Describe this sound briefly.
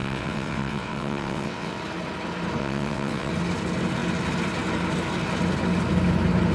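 Kubota DC-105X combine harvester running as it cuts rice.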